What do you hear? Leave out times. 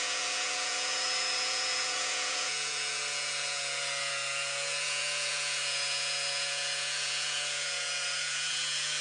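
Electric angle grinder with a buffing wheel running steadily with a high whine.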